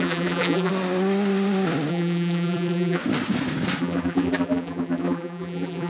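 Škoda Fabia rally car's turbocharged four-cylinder engine at high revs as it passes, dropping in pitch about one and a half seconds in and cutting off around three seconds in. Crackling follows as it goes out of sight, then the engine note rises again near the end as it accelerates away.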